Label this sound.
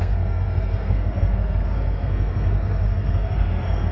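freight train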